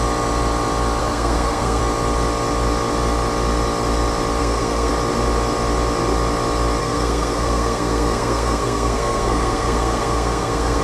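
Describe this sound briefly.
Steady machinery hum made of several fixed tones, with a low, rapid pulsing throb underneath and no change throughout.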